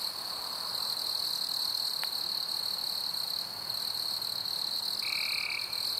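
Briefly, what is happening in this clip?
Night forest ambience: a steady, high-pitched insect chorus.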